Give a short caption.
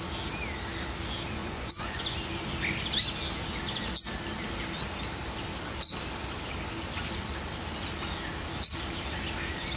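Small woodland songbirds calling.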